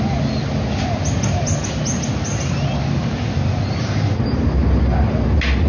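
A small bird gives a quick run of about six high chirps about a second in, over a steady low rumble that grows stronger toward the end, with a single sharp click near the end.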